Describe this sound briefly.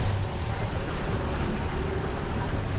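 A boat running at speed: steady wind rushing on the microphone and water washing past the hull, with an outboard motor running underneath.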